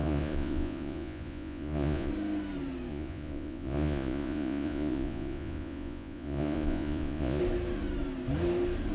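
2017 Chevrolet Impala Premier's 3.6-litre V6 exhaust, close at the twin tailpipes, revved five times from idle. Each rev climbs quickly and then falls back slowly to idle.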